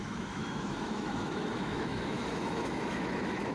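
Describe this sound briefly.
Tram running on street track.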